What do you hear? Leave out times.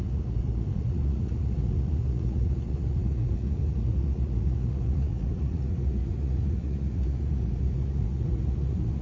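Steady low rumble of engine and airflow noise inside a jet airliner's cabin during the descent to landing.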